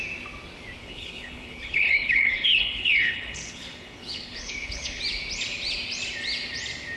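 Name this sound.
bird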